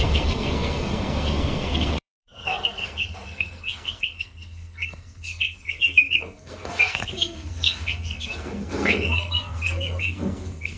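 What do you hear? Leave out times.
Young aseel chickens peeping, a steady stream of short, high chirps.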